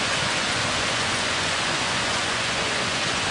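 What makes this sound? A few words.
rain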